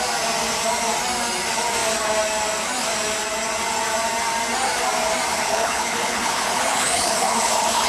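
Holy Stone HS440 quadcopter hovering, its four brushed motors and propellers humming steadily with a slightly wavering pitch. It is quiet for a drone with brushed motors.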